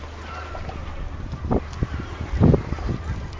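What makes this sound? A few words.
wooden plank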